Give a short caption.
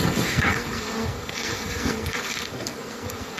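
Honeybees buzzing steadily at open hives.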